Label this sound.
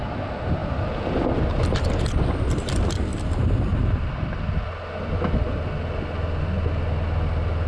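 wind noise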